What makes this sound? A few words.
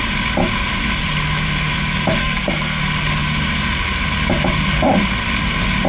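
knocks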